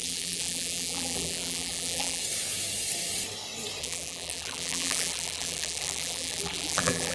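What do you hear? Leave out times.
Floured perch fillets sizzling steadily as they fry in butter in a pan.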